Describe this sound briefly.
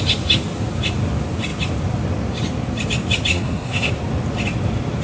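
Grackle chicks calling over and over in short, harsh, yappy bursts that sound like a toy dog, grouped in quick clusters.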